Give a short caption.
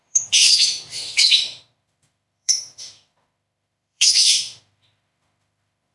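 Lovebird giving a string of short, shrill chirping calls, often two or three in quick succession, with silent gaps between them.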